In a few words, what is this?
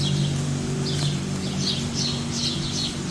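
bird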